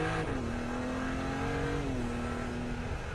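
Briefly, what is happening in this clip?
BMW S58 twin-turbocharged straight-six accelerating hard through the gears.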